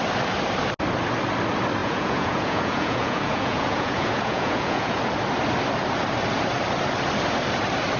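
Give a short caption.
Rushing mountain stream: a steady, loud wash of water.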